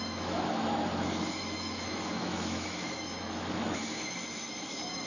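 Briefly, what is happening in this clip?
TransPennine Express Class 185 diesel multiple unit pulling away from a station platform.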